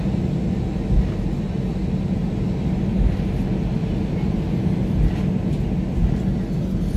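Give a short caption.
Passenger-cabin noise of an Airbus A320ceo taxiing after landing: a steady low rumble from the engines and rolling landing gear.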